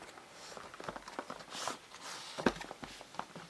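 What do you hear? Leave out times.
Cardboard camera box being handled: soft rubbing and sliding as the inner box comes out of its sleeve and its lid is opened, with scattered sharp taps and knocks.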